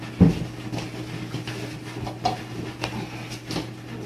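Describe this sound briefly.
Cats crunching dry kibble from small plates: a run of irregular clicks and crunches over a steady low hum.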